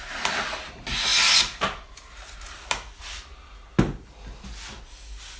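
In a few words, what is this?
hand plane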